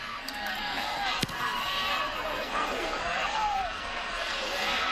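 Stadium crowd noise, many voices calling out at once at a steady level during a field goal attempt. A single sharp thump about a second in is the kicker's foot striking the football.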